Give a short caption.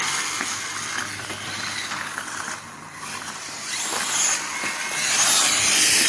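Reely ARX540 electric RC dirt bike running under throttle on a gravel lane.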